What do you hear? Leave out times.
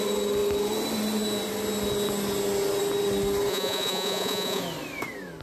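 Upright vacuum cleaner running on carpet with a steady hum and a high whine.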